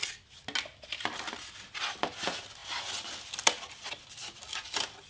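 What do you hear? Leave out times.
Craft knife blade scoring through heavy cardstock on a cutting mat: irregular short scratchy strokes and clicks.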